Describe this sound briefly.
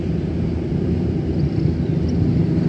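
Steady rumble of road traffic.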